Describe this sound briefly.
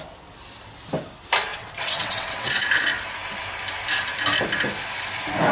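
Monorail hay crane's hoist running with a loud steady drone while carrying a load of hay. It cuts off suddenly, giving way to loose hay rustling and light knocks as the hay grab is worked into the hay.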